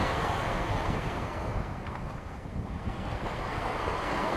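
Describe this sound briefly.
Small waves breaking and washing over the sand in the shallows, with wind buffeting the microphone.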